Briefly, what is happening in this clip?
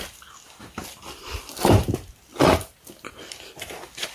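Footsteps scrambling over loose stone rubble: irregular crunching and scraping of rock and grit underfoot.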